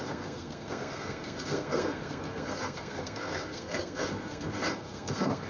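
Hand tap cutting a thread into a thin steel channel, turned by a tap wrench: faint, intermittent scraping strokes, with a sharper click near the end.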